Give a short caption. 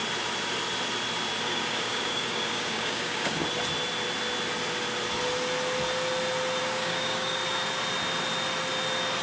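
Hoover canister vacuum cleaner running steadily with a high motor whine as it sucks debris off carpet, with a few brief knocks.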